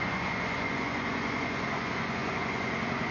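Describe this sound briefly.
2012 Yamaha Royal Star Venture S's V4 engine idling steadily through an aftermarket exhaust.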